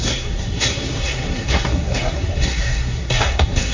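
Vegetable hakka noodles stir-frying in a large steel wok: a steady sizzle, with a long metal ladle scraping and clinking against the pan every half second or so. A steady low rumble runs underneath.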